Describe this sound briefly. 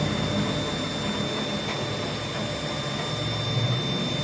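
Arduino-controlled mini CNC router running a G-code test: its stepper motors drive the axes with a low hum that shifts in pitch as each move changes, over a steady high whine.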